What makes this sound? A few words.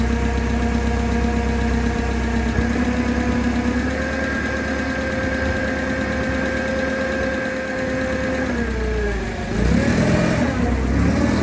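forklift engine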